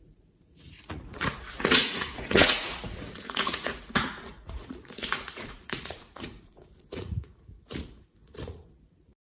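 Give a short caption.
Thick green slime being stretched, pressed and poked by hand: sticky squishing with many small clicks and pops in irregular bursts, separated by short quieter pauses.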